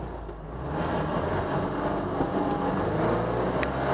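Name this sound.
vehicle engine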